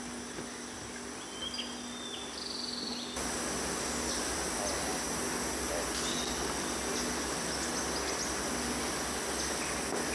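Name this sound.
forest ambience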